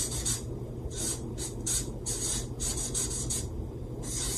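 Marker writing on paper flip-chart sheets: a run of short, quick strokes, with one longer stroke near the end.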